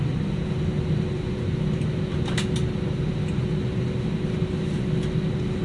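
Steady cabin noise inside an Airbus A320: a low rumble of air and machinery with a faint steady hum. A couple of faint clicks come about two and a half seconds in.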